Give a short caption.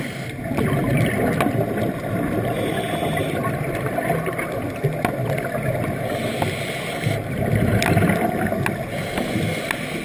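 Scuba regulator breathing underwater.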